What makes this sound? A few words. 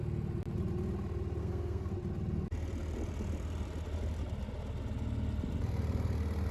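sailboat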